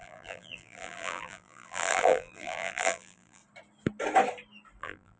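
A chicken squawking and clucking in short, loud calls, the loudest about two and three seconds in, with its wings flapping. A single sharp knock comes about four seconds in.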